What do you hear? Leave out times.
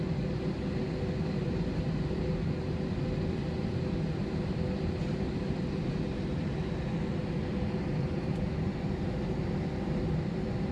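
Cabin noise of an Airbus A320-232's IAE V2500 turbofan engines at taxi power as the airliner taxis onto the runway: a steady hum with a few held tones over a constant rushing noise.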